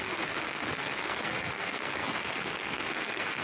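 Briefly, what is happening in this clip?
Heavy monsoon rain falling on the open water of a flooded pond, a steady hiss.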